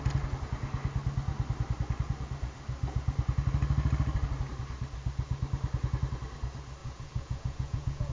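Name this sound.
motorcycle engine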